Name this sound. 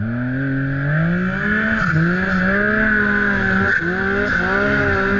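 snowmobile engine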